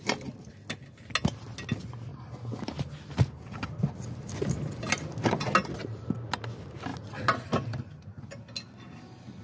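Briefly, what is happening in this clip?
Irregular clinks, knocks and scraping of hand tools and metal parts as an EGR cooler and its hoses are worked loose and pulled out of a diesel engine bay, over a low steady hum.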